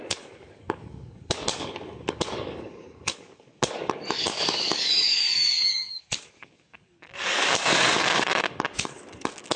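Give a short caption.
Fireworks going off, Roman candle shots among them.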